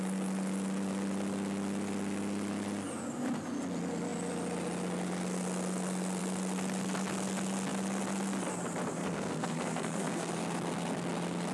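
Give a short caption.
Tipper truck's diesel engine running under way at road speed, a steady engine note that shifts slightly a few times.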